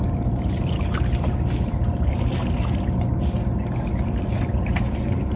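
A steady low engine drone runs throughout, with a few light splashes and knocks.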